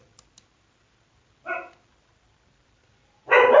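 A dog barks once, briefly, about two seconds in, preceded by two faint clicks.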